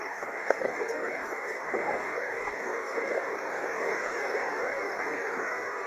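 Steady rushing of wind and water aboard a square-rigged tall ship under sail, with a few light knocks a second or two in.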